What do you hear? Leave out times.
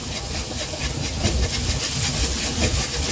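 A silicone spatula stirring and scraping small fried sweet potato bits and granulated sugar around a nonstick frying pan, with a fine crackle throughout, as the sugar is worked in to caramelise.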